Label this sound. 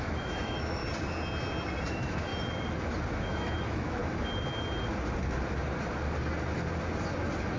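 reversing alarm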